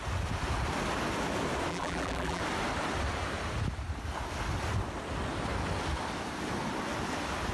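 Waves breaking on a sandy shore, with wind buffeting the microphone in gusts.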